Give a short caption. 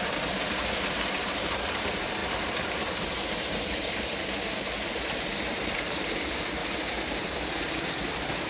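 A small stream flowing over rock.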